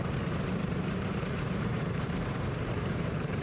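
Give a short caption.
Small dirt-track sprint car engine, heard from the car's own dash, running steadily at low revs with no revving, as the cars roll slowly in a line.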